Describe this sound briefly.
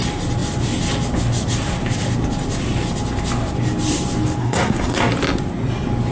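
Seasoning bottles handled over a bowl of eggs.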